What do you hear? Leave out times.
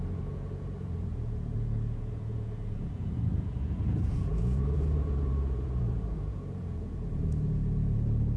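BMW 3 Series engine heard from inside the cabin, pulling away from a standstill in first gear.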